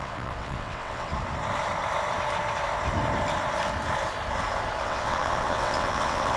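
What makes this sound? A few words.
fire truck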